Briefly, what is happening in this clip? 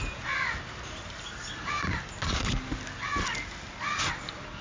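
Stainless-steel plate and bowl knocking and clattering as small fish are handled and tipped into a bowl of water.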